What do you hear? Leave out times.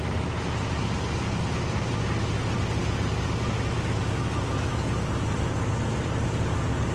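Site concrete mixer with a skip loader, its engine running steadily at a constant loud level and driving the mixing drum.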